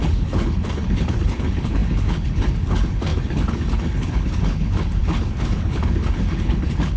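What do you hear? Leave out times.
Freight train of coal hoppers and coal gondolas rolling past close by: a steady heavy rumble of wheels and trucks on the rails, with continual clicking as the wheels cross rail joints.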